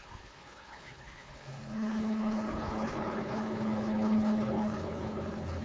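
A loud, steady droning hum from the sky, of the kind reported as a 'strange sky sound', starts about two seconds in over faint wind noise. It holds on several steady tones stacked one above another, swelling a little toward the middle.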